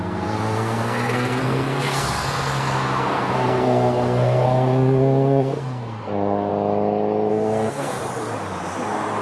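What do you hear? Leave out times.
Subaru WRX rally car's turbocharged flat-four engine accelerating hard through the gears at several passes. The revs climb and fall back repeatedly at each gear change, with a rushing hiss as the car goes by.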